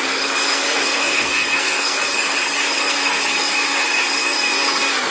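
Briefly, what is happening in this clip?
Handheld electric blower running at full speed to blow dust out of a TV set-top box's circuit board.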